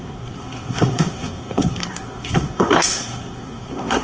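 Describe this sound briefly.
Scattered small clicks and taps of a precision screwdriver and a Boker SD3 folding knife being handled.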